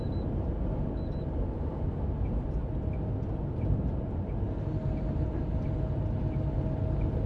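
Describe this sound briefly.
Steady engine and road noise inside a semi-truck's cab cruising on the highway.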